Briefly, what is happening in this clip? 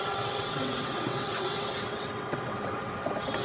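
A steady mechanical hum with hiss.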